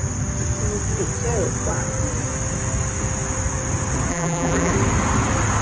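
Outdoor summer insect chorus: a steady high-pitched chirring that does not let up, over a low rumble that swells slightly about four and a half seconds in.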